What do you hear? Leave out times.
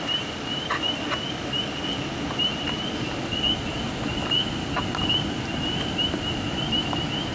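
Thunderstorm ambience.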